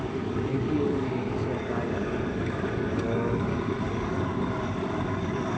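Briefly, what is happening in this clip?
Used-oil stove burner alight, giving a steady, unbroken rushing noise throughout.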